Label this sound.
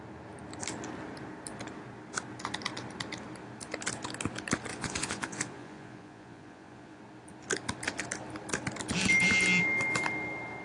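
computer keyboard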